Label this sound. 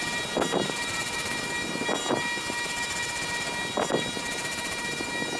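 surface grinder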